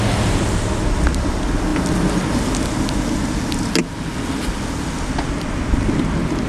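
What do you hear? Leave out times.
Steady rushing noise of a moving bicycle heard from a handlebar-mounted camera: wind over the microphone and tyres on the pavement, with a few sharp knocks.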